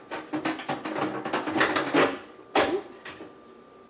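Clicks and knocks of a bread pan being set and locked into a bread machine and its lid handled, a quick run of small clatters in the first half and one louder knock a little before three seconds in.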